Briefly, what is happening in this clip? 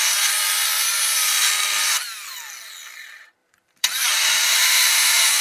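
Abrasive chop saw cutting rusty steel pipe.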